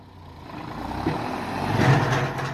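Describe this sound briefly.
New Holland tractor's diesel engine running steadily as its front-end loader bucket pushes into large rocks, with about ten short, loud bursts of scraping and knocking from the bucket against stone.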